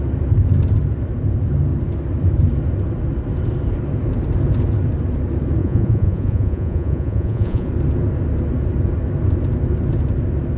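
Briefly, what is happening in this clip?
Steady low rumble of a car's engine and tyres heard from inside the cabin while driving, with a few faint clicks here and there.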